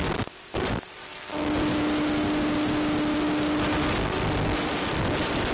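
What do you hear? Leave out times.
Onboard sound of an electric-powered FPV model plane in cruising flight: a loud, steady rush of wind and propeller noise with a steady motor hum.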